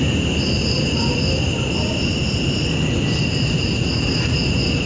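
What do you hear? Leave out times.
Crickets trilling steadily in the background.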